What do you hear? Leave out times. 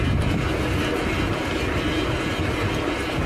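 Wind rushing over the microphone and tyre noise on asphalt as a beach cruiser bicycle rolls along the road.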